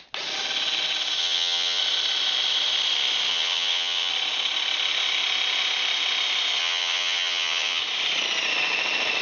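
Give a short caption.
Handheld electric power tool running with a steady motor whine, in several stretches broken by abrupt stops, on steel in a forge workshop.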